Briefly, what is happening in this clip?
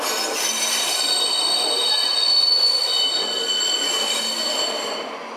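SNCF BB 67400 diesel-electric locomotive running light at low speed, its wheels squealing against the rails in several high steady tones over the engine's running.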